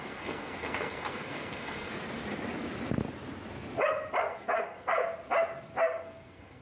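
Steady rain falling. About halfway through, a dog gives six short, high yelps in quick succession, and the rain sounds fainter near the end.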